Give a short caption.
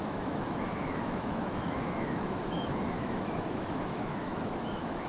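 Steady wash of distant sea surf.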